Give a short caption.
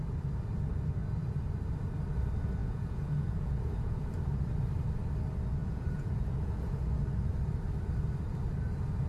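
Steady low rumble of a heavy truck's engine and tyres on a wet highway, heard inside the cab while cruising.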